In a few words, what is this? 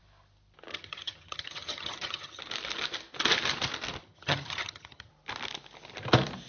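vacuum sealer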